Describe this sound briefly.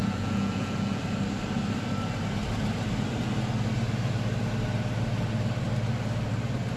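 Diesel engine of a 1975 Dodge Big Horn tandem semi tractor pulling down the road, heard from inside the cab as a loud, steady low drone whose pitch shifts a few times.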